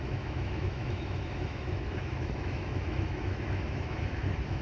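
Sri Lanka Railways M11 diesel locomotive hauling a passenger train out of the yard: a steady low rumble of engine and wheels on the rails as the train pulls away.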